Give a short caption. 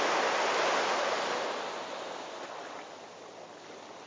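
Heavy storm surf crashing and washing, with a steady rush between big breakers.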